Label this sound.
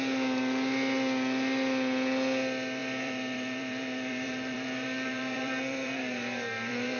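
snowmobile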